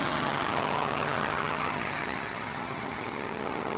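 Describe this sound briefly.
Motor engines droning, swelling and fading several times as they pass.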